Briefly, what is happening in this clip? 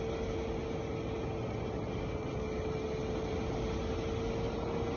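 Yamaha XSR900's inline three-cylinder engine running at cruising speed, its pitch drifting slowly up and down with the throttle. Heavy, steady wind and road noise lie over it.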